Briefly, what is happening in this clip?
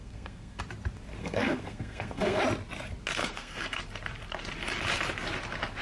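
A zipper on a small fabric pouch being pulled, among rustling and handling of cloth and a bag. There are several separate noisy strokes.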